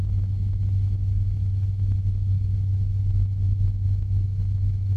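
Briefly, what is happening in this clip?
The four turboprop engines and propellers of a C-130 Hercules at takeoff power, heard inside the cockpit as a steady, loud low drone.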